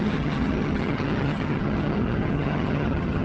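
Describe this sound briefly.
R143 subway car running through a tunnel, heard from inside the car: a steady, loud rumble of steel wheels on the rails, with scattered clicks over the track.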